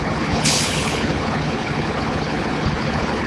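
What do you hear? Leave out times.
A fire engine's diesel engine idles steadily.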